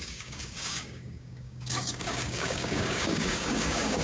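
Clear plastic bag crinkling and rustling against a cardboard box as a wrapped oil-filled radiator heater is lifted out. The rustling is faint at first, breaks off briefly, then grows busier from about two seconds in, with a few soft knocks.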